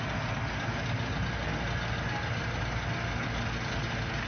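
Lattice-boom crane's engine running steadily with a constant low drone while the crane holds a large wooden boat suspended on slings.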